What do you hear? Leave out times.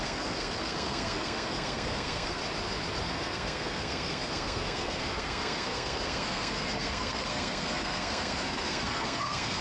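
Steady rushing roar of the Kravice waterfalls, tufa cascades on the Trebižat River, with a constant high-pitched buzz over it.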